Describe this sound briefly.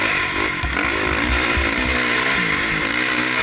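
Dirt bike engine revving up and down in short bursts as it climbs a rocky trail, with thumps and clatter from the bike jolting over rocks.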